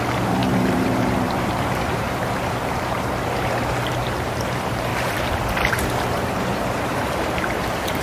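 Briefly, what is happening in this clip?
Steady rush of a shallow creek flowing over gravel.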